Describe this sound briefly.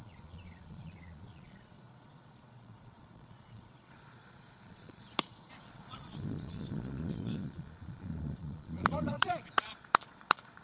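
A low rumble of wind and far-off voices on an open field.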